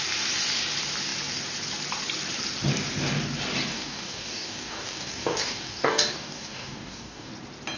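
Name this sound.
sizzling pan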